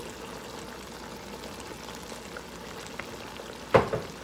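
Picadillo in tomato sauce simmering in a wide pan, a steady soft bubbling hiss. A single sharp knock comes about three and a half seconds in.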